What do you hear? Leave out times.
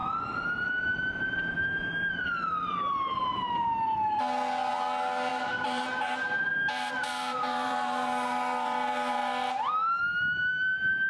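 2005 Seagrave Marauder II fire engine's siren wailing.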